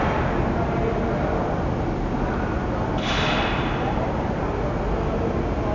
Ascolto il tuo cuore, città. I listen to your heart, city. Several chapters **SCROLL DOWN FOR ALL RECORDINGS** - "Terrace mid January afternoon, in seclusion in the time of COVID19": Soundscape
"Terrace mid-January afternoon, in seclusion in the time of COVID19": Soundscape
Chapter CLXXXV of Ascolto il tuo cuore, città. I listen to your heart, city
Friday, January 14th, 2022. Fixed position on an internal terrace at San Salvario district Turin, About second recording of 2022 and first recording being myself in seclusion as COVID 19 positive
Start at 1:16 p.m. end at 1:46 p.m. duration of recording 29'37''.
Portable transistor radio tuned on RAI-RadioTre acts as a time and place marker.
14 January 2022, 13:46